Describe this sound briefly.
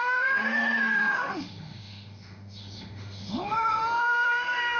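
Domestic cats caterwauling in a face-off.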